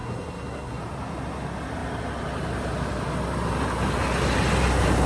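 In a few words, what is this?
truck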